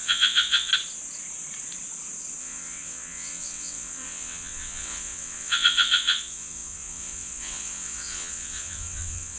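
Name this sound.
insects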